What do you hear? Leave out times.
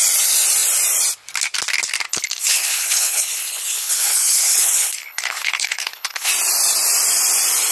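Aerosol spray can of clear coat hissing in repeated bursts, stopping briefly between passes.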